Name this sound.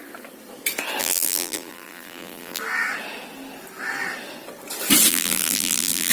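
water tap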